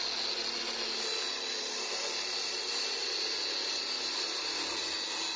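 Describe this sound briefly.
Electric jigsaw with a plastic-cutting blade running steadily with a high whine as it saws through the top of a plastic barrel.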